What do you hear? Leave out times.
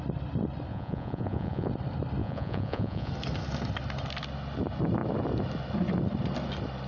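Mini excavator's diesel engine running hard while its Viper VPH 2-700 rotary screening bucket works, with knocks and rattles from soil and stones in the bucket.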